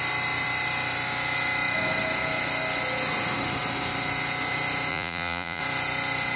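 Steady hum of a New York City subway car standing at the platform with its doors open, its ventilation and electrical equipment running, with a constant high whine over it.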